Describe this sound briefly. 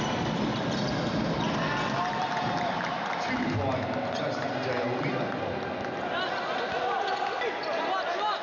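Live indoor basketball play on a hardwood court: the ball bouncing as it is dribbled and players' sneakers squeaking in short bursts, with voices echoing in the hall.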